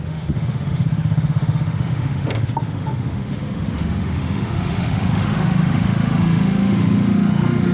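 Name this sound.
engine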